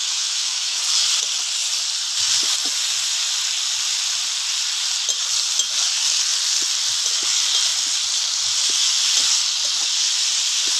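Ridge gourd and potato pieces sizzling steadily in hot mustard oil in a wok while they are sautéed, with light scrapes and taps of the spatula against the pan as they are stirred.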